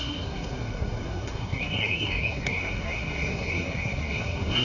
A small forest during the spring in Missouri. Some birds are singing. Sound recorded by a MS setup Schoeps CCM41+CCM8 Sound Devices 788T recorder with CL8 MS is encoded in STEREO Left-Right recorded in may 2013 in Missouri, USA.
MO, USA, 7 May